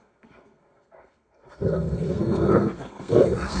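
Great Danes growling in rough play while wrestling face to face. The loud growls start just before two seconds in, after a near-quiet first part.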